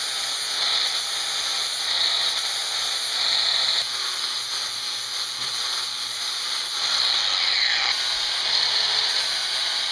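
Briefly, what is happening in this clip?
Electric angle grinder with a flap disc grinding down the cast aluminium housing of a Jeep 4.7 throttle body, to clear the intake manifold: a steady high motor whine with a grinding hiss, the pitch wavering slightly as the disc is pressed on the metal.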